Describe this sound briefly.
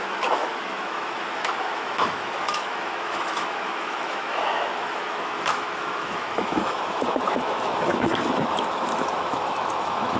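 Steady bubbling hiss of a small saltwater aquarium's running water, with scattered clicks and knocks as the tank's glass lid and the camera are handled over the tank.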